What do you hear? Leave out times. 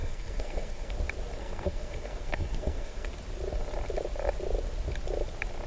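Muffled underwater sound picked up through a submerged camera's housing.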